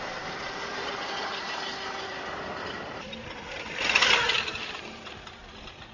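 Zero electric motorcycle running with a steady motor whine and tyre noise on dirt, swelling as it passes close, loudest about four seconds in, then fading before cutting off suddenly.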